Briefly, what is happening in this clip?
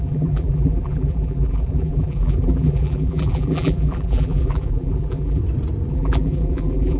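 Car running on a rough, narrow road, heard from inside the cabin.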